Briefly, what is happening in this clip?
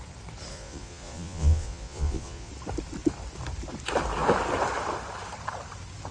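Rain falling in wet woods, with many small drop ticks on leaves and a puddle.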